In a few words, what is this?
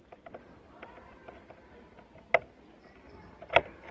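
screwdriver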